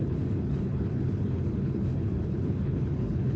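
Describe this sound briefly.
Cabin noise of a Boeing 777-300ER in flight.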